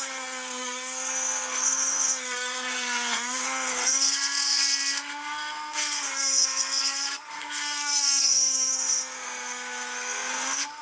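Cordless rotary tool with a cutting disc running at a steady high whine while it cuts through a metal rod, with repeated spells of hissing grinding as the disc bites into the metal and the motor pitch dipping slightly under the load.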